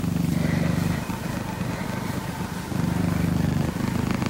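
A cat purring quietly close to the microphone, a low rumble that swells twice with its breathing, each swell lasting about a second.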